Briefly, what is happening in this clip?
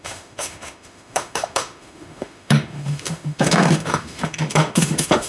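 Small plastic toy figures being handled: scattered clicks and taps with several denser clusters of clicking and rustling.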